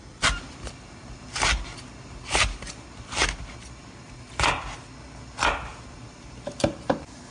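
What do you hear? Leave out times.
Kitchen knife chopping red chilies on a wooden cutting board.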